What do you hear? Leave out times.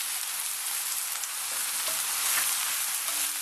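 Pieces of shaggy parasol mushroom sizzling as they fry in oil in a pan.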